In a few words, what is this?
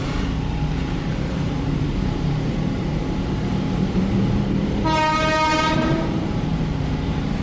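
electric train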